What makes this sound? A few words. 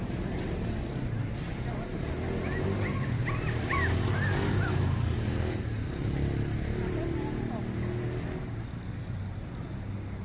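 dog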